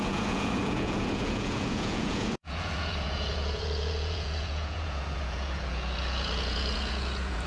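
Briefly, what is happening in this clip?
Heavy farm machinery engines running steadily: first a loud machine hum with a strong steady tone.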